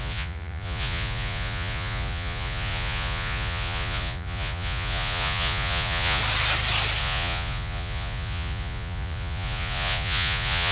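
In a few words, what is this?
sprayer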